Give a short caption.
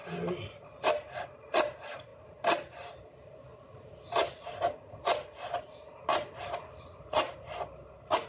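Kitchen knife slicing a fresh lemongrass stalk into thin rings on a plastic cutting board.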